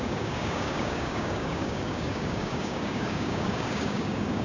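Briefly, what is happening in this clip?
Ocean surf washing onto a beach, a steady rushing noise.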